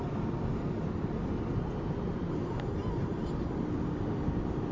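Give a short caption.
Steady road noise heard from inside a car's cabin while driving at highway speed: tyre rumble and engine drone.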